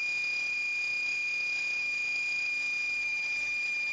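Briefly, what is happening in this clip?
A steady high-pitched whine, one tone with fainter overtones, sinking very slightly in pitch, over a constant hiss.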